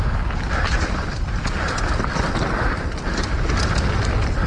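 Downhill mountain bike ridden down a trail: a steady low wind rumble on the microphone, tyre noise over the dirt, and dense clicking and rattling throughout.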